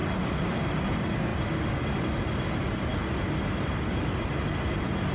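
V/Line N-class diesel-electric locomotive, with an EMD 12-cylinder two-stroke engine, running steadily close by: a deep, even rumble with a faint steady high-pitched whine above it.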